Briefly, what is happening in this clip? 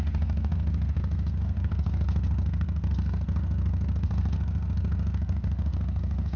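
Harley-Davidson Sportster 883 Ironhead's air-cooled V-twin running steadily at idle.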